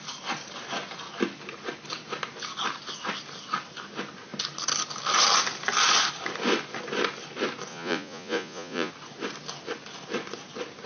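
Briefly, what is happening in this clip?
Crunching and chewing of crumbly yellow coloured ice, with many small crackles throughout.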